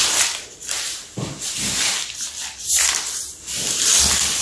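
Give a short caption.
Baking paper rustling and crinkling in uneven surges as hands roll a filled puff-pastry log up in it and press it along its length.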